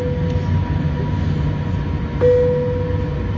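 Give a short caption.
Steady low drone of an Airbus A350-900 cabin as the aircraft taxis, its Rolls-Royce Trent XWB engines idling.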